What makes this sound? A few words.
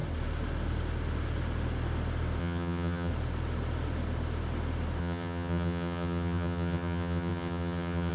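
skid steer engine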